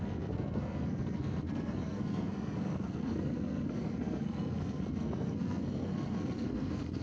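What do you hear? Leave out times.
Motorcycle engine running under the rider, heard steadily and loudly from the bike itself.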